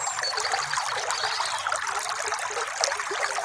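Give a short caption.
Shallow stream running over a pebble bed: a steady rush of water peppered with many small splashes and drips.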